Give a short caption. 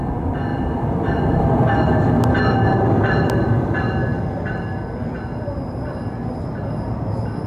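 NJ Transit Multilevel commuter train pulling into the station.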